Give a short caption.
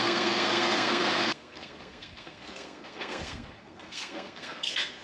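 Drill press running and drilling a hole through a steel flat bar.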